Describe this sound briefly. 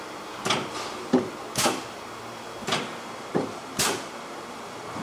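A stainless steel wok body being handled and set onto a steel press die: a run of about ten sharp knocks and clinks, irregularly spaced, over a steady factory hum.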